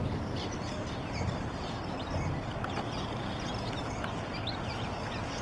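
A colony of cliff swallows calling at their mud nests: many short, high chirps scattered throughout, over a steady background rumble.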